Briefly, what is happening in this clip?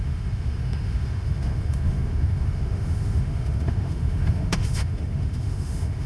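Steady low road and engine rumble of a moving car heard from inside the cabin, with three short sharp clicks spread through it.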